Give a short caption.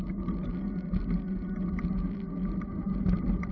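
Steady wind and road noise picked up by a bike-mounted camera while riding a Magnum Premium e-bike, with a continuous low hum running underneath.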